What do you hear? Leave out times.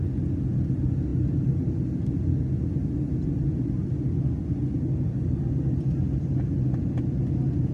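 Steady low rumble of an airliner in flight heard from inside the cabin: the even drone of the engines and the air rushing past the fuselage.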